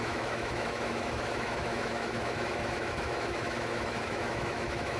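Steady mechanical hum under an even hiss, unchanging, with no distinct events.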